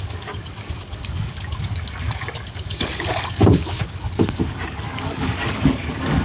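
Wind rumbling on the microphone aboard a small wooden boat, with a few knocks on the boat; the loudest knock comes about three and a half seconds in.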